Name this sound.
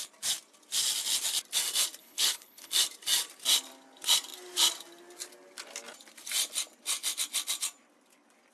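reciprocating saw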